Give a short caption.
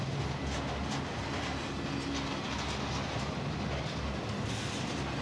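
CSX intermodal freight train's cars rolling past, loaded with highway trailers on spine flatcars: a steady rumble with the wheels clicking over the rail joints.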